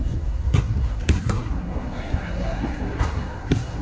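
A football being kicked on artificial turf: about four sharp thuds of the ball, over indistinct shouts from the players.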